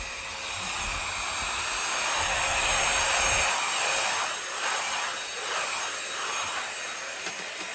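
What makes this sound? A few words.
motor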